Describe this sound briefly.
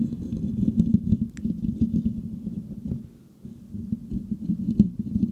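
Fingers scratching and rubbing the metal mesh grille of a Blue Yeti microphone, heard as a dense, low, crackling scratch right on the microphone.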